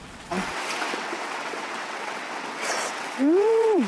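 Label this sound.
rain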